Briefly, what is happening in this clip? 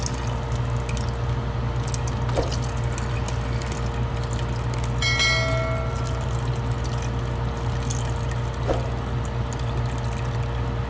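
Cornstarch slurry poured from a glass bowl into a pot of simmering sauce while a wooden spoon stirs it, over a steady low hum.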